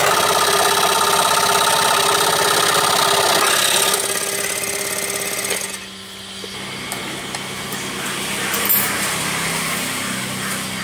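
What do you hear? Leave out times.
Electric scroll saw running, its reciprocating blade cutting through a wooden board along a curve.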